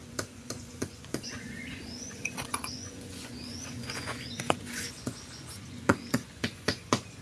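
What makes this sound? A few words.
bellows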